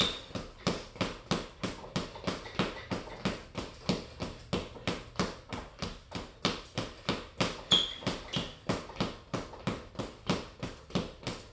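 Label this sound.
punching bag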